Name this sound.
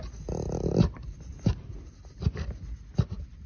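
dog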